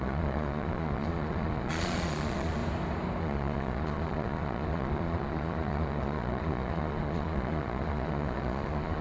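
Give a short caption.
Diesel locomotive standing and idling with a steady low hum.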